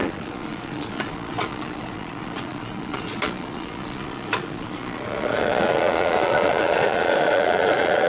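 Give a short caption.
A few sharp clicks and taps of a spatula against an aluminium pie tin.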